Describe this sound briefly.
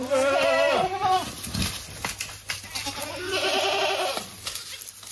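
Goats bleating.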